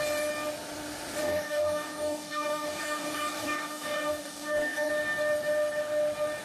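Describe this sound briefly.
CNC router spindle carving a wooden panel: a steady whine with overtones that wavers and dips as the bit bites into the wood.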